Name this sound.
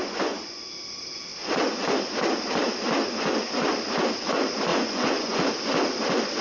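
bird-of-paradise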